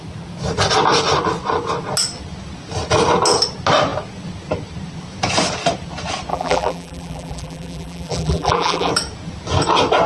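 Knife slicing through a tomato on a cutting board, in short irregular strokes with pauses between them.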